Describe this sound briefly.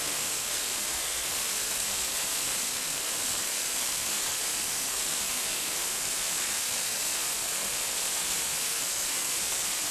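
Safety valves of the Southern Railway West Country class steam locomotive 34007 Wadebridge blowing off: a loud, steady, high hiss of escaping steam that shows the boiler is at full pressure.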